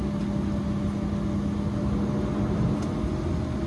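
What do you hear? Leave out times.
Cabin noise of an Embraer E190 taxiing, its General Electric CF34-10E turbofans at low thrust giving a steady rumbling drone with a constant hum.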